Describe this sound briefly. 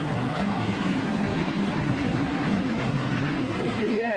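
Florida East Coast Railway intermodal freight train passing close by: a loud, steady rolling noise of loaded freight cars and steel wheels on the rails that keeps up without a break.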